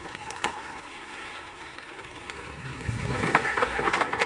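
Tomato sauce and pasta bubbling and sizzling in a frying pan on a portable gas stove: a steady hiss that grows louder about three seconds in.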